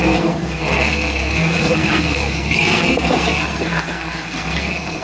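Toyota FJ40 Land Cruiser's engine running at low revs as the truck crawls over granite boulders, with a steady high-pitched whine alongside.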